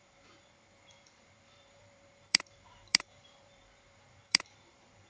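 Computer mouse clicking three times. Each click is a sharp press with a quick release just after it: the first comes about halfway through, the second about half a second later, and the third about a second and a half after that.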